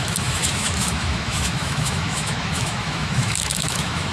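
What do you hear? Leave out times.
Aluminium foil crinkling and rustling faintly as it is peeled off a roasted sweet potato.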